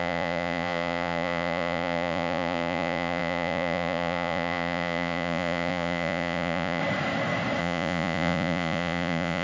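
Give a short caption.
Case IH Axial-Flow combines harvesting corn: a steady drone of engine and threshing machinery with a thin, high whine held over it throughout.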